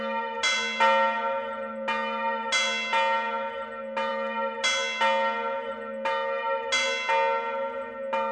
Rue du Maréchal Foch, Brillon, France - Brillon (Nord) - église St-Armand
Brillon (Nord)
église St-Armand
Volée cloche grave + tintement cloche aigüe